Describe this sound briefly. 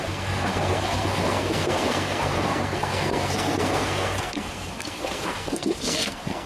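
River water flowing and lapping against the bank.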